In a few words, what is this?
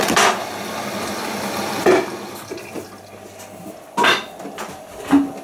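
washing machine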